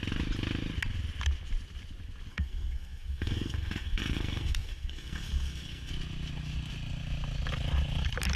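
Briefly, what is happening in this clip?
Dirt bike engine running and revving on rough ground, with branches and brush scraping against the bike and frequent knocks and clatter.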